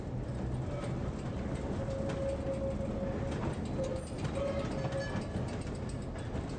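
Peter Witt streetcar running along the track: a steady rumble and rattle from the car, with frequent clicks of the wheels over the rails and a whine that comes and goes.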